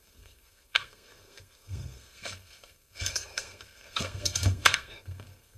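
Hard plastic clicking and rattling as the parts of a Homelite string trimmer's throttle handle are worked together on the shaft, with dull bumps from handling. A sharp click comes about half a second in, then a busier run of clicks and rattles from about two and a half to four and a half seconds in, and another sharp click near the end.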